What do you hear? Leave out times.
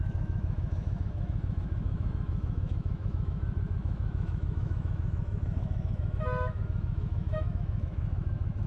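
Yamaha V Star 1300 Deluxe's V-twin engine running on the move, a low, steady pulsing rumble.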